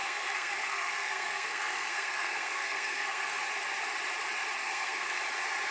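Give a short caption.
Laser marking machine raster-engraving a photo onto a metal plate.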